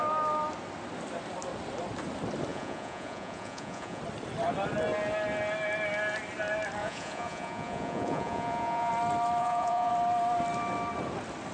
praying atoll
the pray of the island
21 June 2010